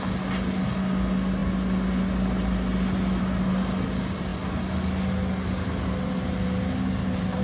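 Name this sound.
excavator engine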